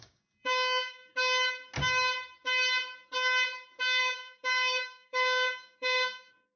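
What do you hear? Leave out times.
Two clunks.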